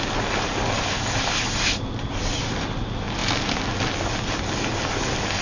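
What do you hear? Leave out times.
Hands pressing, scooping and rubbing crushed reformed pink gym chalk powder: a continuous soft crunching, hissing rustle of loose powder, with a few brighter swells.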